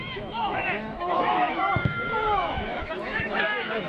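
Several voices shouting over one another on a football pitch, with a couple of sharp thuds, one right at the start and one about two seconds in.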